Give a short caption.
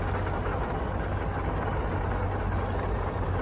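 Electric motor and drivetrain of an MN128 scale RC crawler whirring steadily as it drives over dirt and grass.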